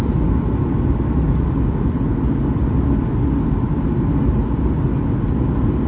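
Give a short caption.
Steady, loud cabin noise of a Boeing 737-8200 on final approach with flaps extended, heard from a window seat over the wing: CFM LEAP-1B engine rumble and airflow noise, unchanging throughout.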